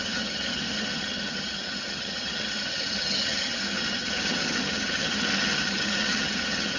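BMW F 650 GS motorcycle riding at a steady pace: an even hum from the engine mixed with wind and road noise, heard from a camera mounted on the bike.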